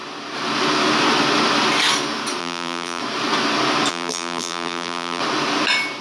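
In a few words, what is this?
clay pot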